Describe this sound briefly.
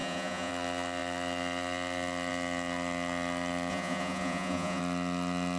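Hybrid multirotor in a steady hover, its 60 cc petrol engine running at constant speed under the whir of its propellers. The drone holds one steady pitch throughout.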